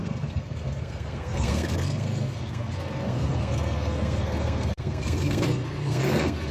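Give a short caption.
27-litre Rolls-Royce Merlin-family V12 running in a vintage special, blipped repeatedly.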